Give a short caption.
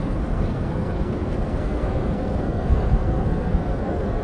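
Steady noise of a bicycle ride on a camera mounted on the bike: wind buffeting the microphone and tyres rolling over paved path, heaviest in the low end and unbroken throughout.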